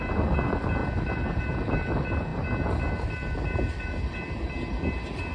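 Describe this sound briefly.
Freight train cars rolling past a grade crossing.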